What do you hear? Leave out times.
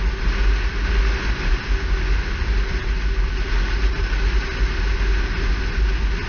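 Steady wind buffeting on a microphone mounted on the hood of a moving car, over the car's constant road and engine hum.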